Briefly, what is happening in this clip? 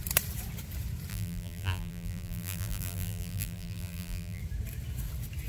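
Rustling and a few light clicks from a mesh sack and dry leaves as a snake is handled, over a steady low rumble.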